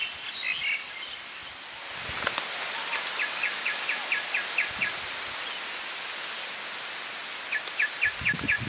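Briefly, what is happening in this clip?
Wild birds calling in a forest.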